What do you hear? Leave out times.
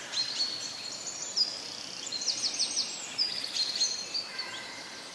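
Many birds chirping and trilling over a steady hiss.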